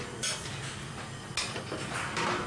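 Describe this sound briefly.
A perforated metal skimmer and another metal utensil clinking and scraping against a copper saucepan while braised pork is lifted out of its cooking liquid: several sharp clinks at irregular intervals.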